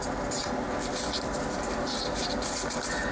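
Small piece of scored white paper being folded back and forth along its score lines between the fingertips: faint, irregular paper crinkles and rustles.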